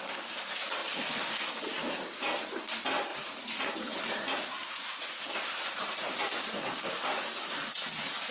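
Six-week-old Shar-Pei puppies playing on paper puppy pads: small puppy noises mixed with scattered short scratches and rustles of paws on the paper.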